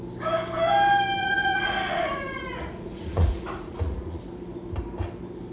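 A rooster crowing once, a single crow of about two seconds that falls off at the end, over a steady low hum. A sharp click comes about three seconds in.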